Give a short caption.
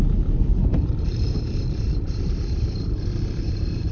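Steady low rumble of a moving Plymouth Neon heard from inside the cabin: the car's four-cylinder engine with its road and tyre noise.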